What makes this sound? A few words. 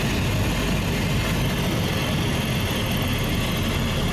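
aircraft engine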